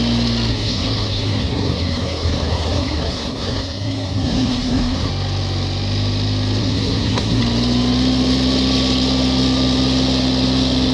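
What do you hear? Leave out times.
ATV engine running at a steady pace along a dirt track.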